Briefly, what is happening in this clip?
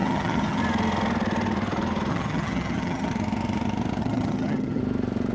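Motorcycle engine of a trials sidecar outfit idling steadily.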